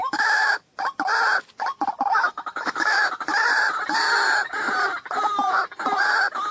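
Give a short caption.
White-breasted waterhen calls: first a few quick short notes.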